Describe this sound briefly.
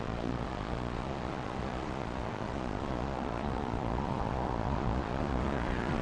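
Seaside ambience: surf washing in slow swells, with wind rumbling on the microphone and traffic on the coastal road mixed in.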